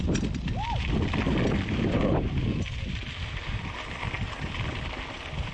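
Mountain bike rolling down a dirt singletrack: tyres crunching over the dirt and the bike rattling over bumps, with wind buffeting the microphone. A short squeak rises and falls about half a second in.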